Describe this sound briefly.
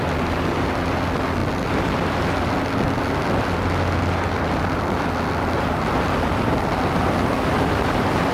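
Motorcycle riding at a steady cruising speed: a constant engine drone under heavy wind noise on the microphone.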